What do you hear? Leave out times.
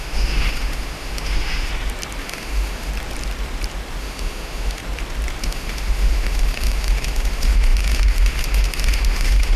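Skis hissing and crackling as they slide through powder snow, under a low rumble of wind on the microphone.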